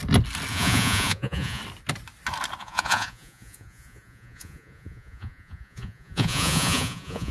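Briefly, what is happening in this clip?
Hand-tool and plastic handling noises while a car's dash trim is put back: scattered clicks, scrapes and rattles from a nut driver and the Chevy Cruze's plastic dashboard panels, with a few louder scraping bursts.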